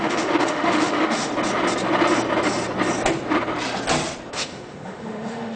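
A man's vocal imitation of an electric coffee grinder: a loud, harsh, rattling grind made with the mouth, which stops about three seconds in. A short, harsh burst follows about a second later.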